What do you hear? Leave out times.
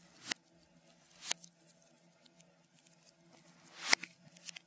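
Log fire crackling, played backwards: irregular sharp pops and snaps, some swelling up and cutting off abruptly, over a faint steady hum.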